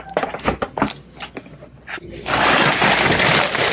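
Paper being handled: a few light rustles and taps of paper sheets, then from about two and a half seconds in, loud continuous crinkling and rustling of a paper bag being opened and rummaged.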